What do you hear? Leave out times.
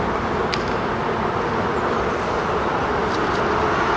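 Buzzing sound blown and voiced into a long tube held to the mouth, over a steady background hiss.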